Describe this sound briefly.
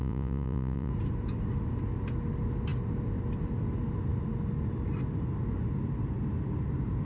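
Steady cabin noise inside a Boeing 737 MAX 8 on approach.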